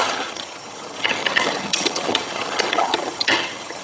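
Handling noise as the camera is tilted down on its mount: a scatter of small clicks and taps over the middle couple of seconds.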